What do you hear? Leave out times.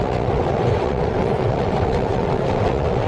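Vintage R7A subway car running along the track, heard from inside the car: a steady, loud, unbroken noise of wheels on rail and car body.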